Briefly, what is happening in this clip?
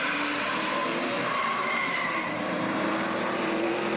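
Pickup truck engines revving hard with tyres spinning and squealing on a drag strip.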